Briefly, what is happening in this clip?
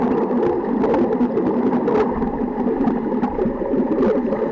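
Underwater pool sound picked up by a submerged camera: a loud, steady, muffled hum with bubbling and scattered clicks as swimmers stroke past the lens.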